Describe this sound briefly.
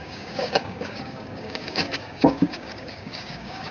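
Scattered light clicks and knocks from a rusty steel hammer head being handled and turned over in the hands.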